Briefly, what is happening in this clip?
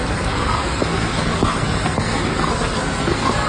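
Rain pattering and dripping while a Tata Punch moves slowly over a wet mud driveway.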